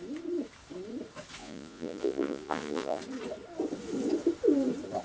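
Several domestic pigeons cooing, their low rolling coos overlapping and repeating, louder in the second half, with a few faint brief knocks.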